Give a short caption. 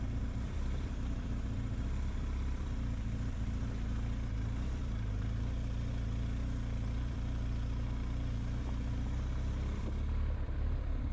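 A vehicle engine running steadily, a low drone that barely changes in pitch.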